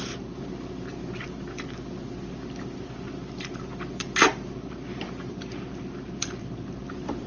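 Close-up mouth sounds of someone eating angel hair pasta in Alfredo sauce: chewing and slurping noodles, with scattered small wet clicks. A loud sharp click comes about halfway through. A steady low hum runs underneath.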